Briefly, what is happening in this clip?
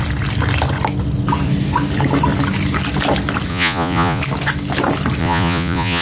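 Tap water running and splashing into a plastic basin as vegetables are rinsed, the flow swelling and easing several times.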